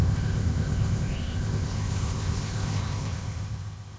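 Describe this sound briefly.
A car engine running loud and steady.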